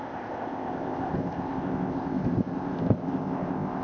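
Airbus A320-232's twin IAE V2527 turbofan engines at takeoff thrust just after liftoff: a steady jet noise that grows slowly louder as the airliner climbs away.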